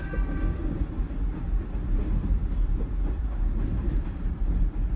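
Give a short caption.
Hanshin 9000-series electric train running at speed, heard from inside the car.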